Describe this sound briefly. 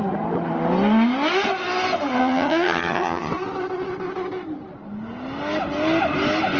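A drift car sliding under power: the engine revs rise and fall several times as the spinning rear tyres screech and smoke.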